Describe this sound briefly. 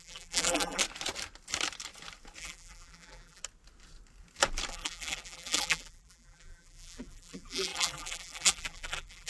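Plastic deli-meat packaging crinkling in several bursts as slices are pulled out of it, with small clicks and taps between.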